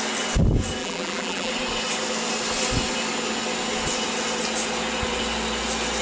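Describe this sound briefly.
Steady mechanical whirr of an electric motor belt-driving a model triple-expansion steam engine over.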